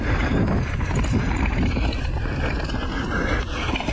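Mountain bike riding fast down a dirt singletrack: steady wind rumble on the camera microphone over the tyres rolling on packed dirt.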